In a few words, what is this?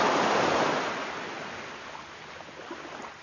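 sea waves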